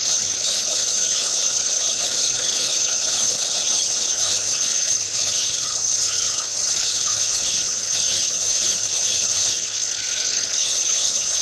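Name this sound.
angle grinder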